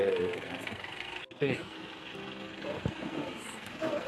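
A man's voice trails off in the first half second; after a cut, a minibus engine idles steadily.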